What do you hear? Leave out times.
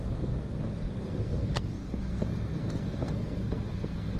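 Cabin noise of an Embraer E190 airliner taxiing: a steady low drone from its engines at taxi power and the rolling of the aircraft.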